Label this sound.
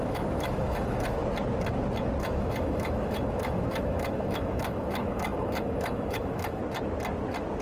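clock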